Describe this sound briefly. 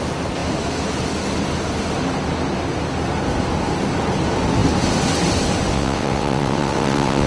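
Storm at sea: a steady rush of wind and heavy breaking waves.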